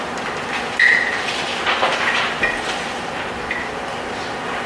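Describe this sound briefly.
Drawing on a board: a series of short scratchy strokes and taps.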